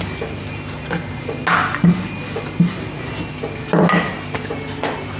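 A few scattered knocks and taps of kitchen handling: a wooden rolling pin and utensils knocked against an iron tawa and the stovetop as a rolled paratha is handled. The loudest knock comes a bit under two seconds in, with a pair around four seconds.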